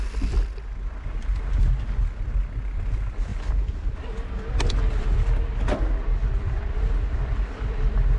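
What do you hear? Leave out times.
Wind rushing over the microphone and knobby tyres rolling over a dirt singletrack on a moving mountain bike.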